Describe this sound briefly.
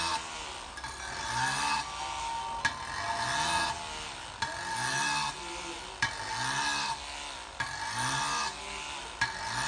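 Flexible-shaft rotary engraving tool cutting decorative lines into the black-finished metal body of a darbuka, a steady high scraping grind.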